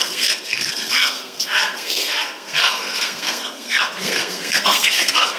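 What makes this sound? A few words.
dog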